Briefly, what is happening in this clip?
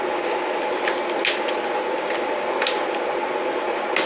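Handling noise from plastic acrylic paint tubes: a few small sharp clicks.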